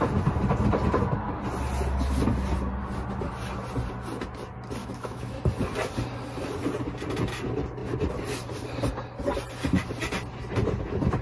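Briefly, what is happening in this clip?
Cardboard packaging being handled and wrestled with: irregular scraping, rustling and small knocks as a boxed figure is worked out of a tight-fitting box.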